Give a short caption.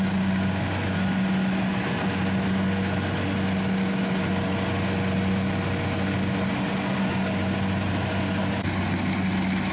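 Kubota rice combine harvester's diesel engine running steadily under working load as it cuts through the rice.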